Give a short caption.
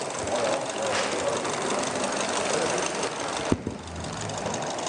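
Large-scale live-steam model locomotive running with its train on a garden-railway layout, a steady mechanical running noise of its steam exhaust and wheels on the rails.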